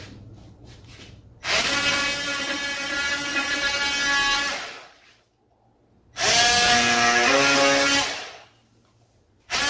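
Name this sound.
multi-tool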